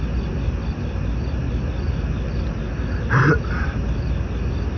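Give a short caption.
Night-time outdoor ambience: steady rain hiss with insects chirping in an even, repeating pulse.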